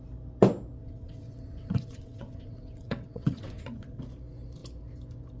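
Broth mixture poured from a glass measuring cup into a stainless steel pot of beef chunks and stirred with a wooden spatula: liquid dripping and squishing, a sharp clink about half a second in, and a few lighter knocks against the pot.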